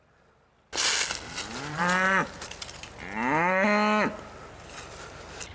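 Cows mooing twice: a short moo about two seconds in, then a longer moo that rises in pitch and then holds. A brief rush of noise comes about a second in.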